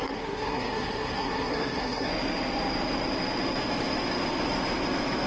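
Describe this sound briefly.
Diesel-hauled passenger train running.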